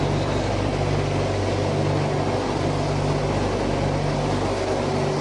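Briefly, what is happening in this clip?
Electric concrete pan mixer running steadily, its blades churning a damp cement mix.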